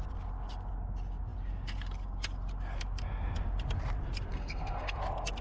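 Steady low rumble of an idling engine, under a run of small clicks and scrapes from handling.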